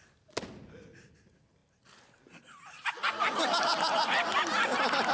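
A single sharp thump with a short echo about half a second in, then a large crowd bursts into loud laughter and shouting about three seconds in, in a large hall.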